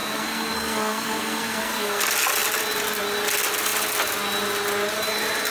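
Upright vacuum cleaner running on carpet with a steady motor whine, and two bursts of crackling as it sucks up crunchy debris, about one and a half seconds in and again a second later.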